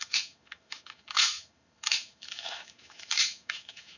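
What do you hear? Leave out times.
Sharp metallic clicks of a VIS 100 M1 pistol's action being worked by hand.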